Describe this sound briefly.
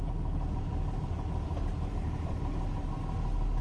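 Diesel engine of a Peterbilt 337 wrecker heard from inside the cab, running steadily under load while it tows a bus, a low drone with a faint steady whine above it.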